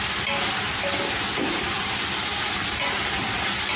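Fenugreek leaves and chillies sizzling as they fry in oil in a large metal pot, stirred with a spatula that knocks and scrapes against the pot a few times.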